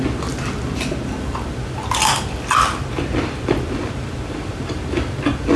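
A person chewing a bite of boneless fried chicken. There are two louder crunches a little after two seconds, then softer, irregular chewing.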